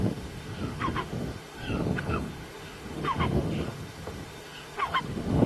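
Small flock of emperor geese calling: short honking notes in quick clusters of two or three, repeated every second or so. Low rumbling gusts of wind noise come and go between them.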